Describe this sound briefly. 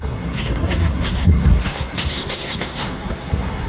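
Aerosol spray paint can spraying in a quick series of short hisses, about a dozen separate strokes.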